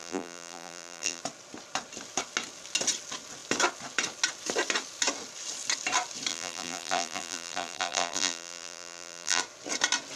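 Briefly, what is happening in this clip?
Onions and tomatoes sizzling loudly as they fry in oil in a pressure cooker pot.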